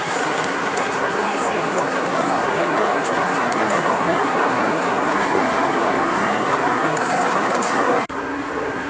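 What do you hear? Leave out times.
Steady in-cabin noise of an Airbus A320 in cruise, the rush of airflow and the hum of its CFM56-5A engines.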